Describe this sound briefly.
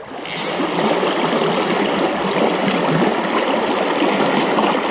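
Legs wading through shallow river water, splashing in short bursts stride by stride with pauses between.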